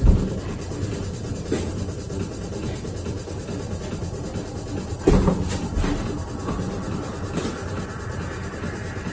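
Feet thudding and scuffing on a thin exercise mat over carpet as a person jumps the feet in and out from a plank. The loudest dull thumps come just after the start and about five seconds in, with lighter scuffs between.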